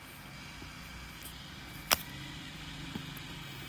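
Low, steady background hum with one sharp click about two seconds in and a fainter tick a second later.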